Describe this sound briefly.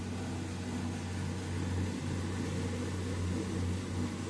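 Loud, steady low drone of a heavy engine running at a constant speed, with several steady tones above the hum. It slowly grows a little louder.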